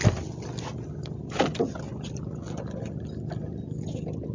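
A few sharp knocks and clicks from handling fishing tackle in a small boat, then a steady low hum.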